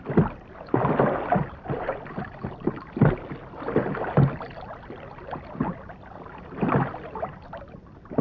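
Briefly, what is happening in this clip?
Rowboat being rowed steadily.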